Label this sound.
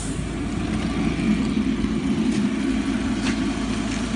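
car engine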